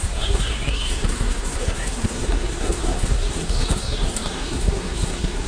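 Outdoor bird and insect ambience: an insect pulses steadily at a high pitch while small birds give a pair of arched whistled notes about half a second in and a short series of falling whistles about three and a half seconds in, over a steady low rumble and hiss.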